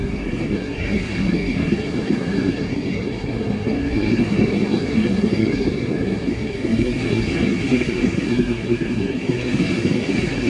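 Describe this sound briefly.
Electric InterCity train of Mark 4 coaches drawn by a Class 91 locomotive, rolling past while pulling away.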